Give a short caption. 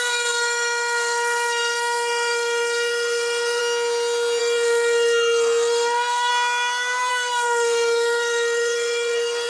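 Router running at full speed with a steady high whine as its bit routes a binding channel along the edge of a wooden guitar body. The whine dips slightly in pitch a few times as the bit bites into the wood.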